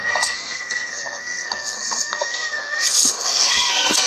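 Micro RC rock crawler's small brushless motor and geartrain whining as it crawls under throttle: a thin, high, steady whine that wavers slightly, then changes pitch near the end as the throttle changes. Small clicks of the tyres and chassis on the course come through.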